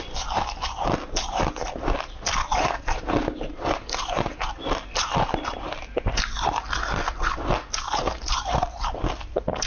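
Close-miked crunching and chewing of a frosty chunk of purple-coloured ice, a rapid, irregular run of sharp crunches.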